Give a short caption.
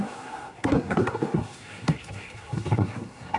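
Dishes being washed by hand in a stainless steel sink: irregular knocks and clinks as a tall jug is handled against the steel, with water splashing and running.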